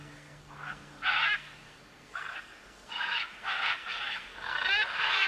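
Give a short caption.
Scarlet macaws squawking.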